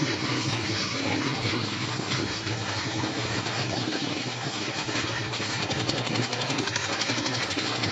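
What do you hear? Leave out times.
Concrete mixer's engine running steadily while the machine mixes concrete.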